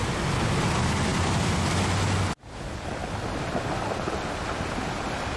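Rough sea surf breaking and washing against rocky cliffs, a steady rushing with wind in it. A low rumble beneath it stops where the sound cuts out abruptly for a split second, about two seconds in, and then the surf resumes.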